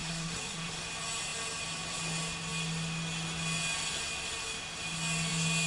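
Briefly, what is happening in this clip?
Ambient drone composition.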